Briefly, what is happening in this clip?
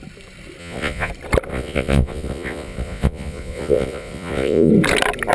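Muffled underwater sound through a diving camera's housing: scattered knocks and taps of hands and scuba gear against the housing.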